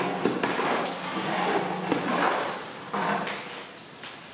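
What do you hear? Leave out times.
Long-handled metal ladle scraping and knocking against a large metal cooking pot as a thick chicken curry is stirred, in irregular strokes.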